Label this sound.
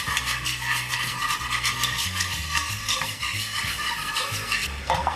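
frying pan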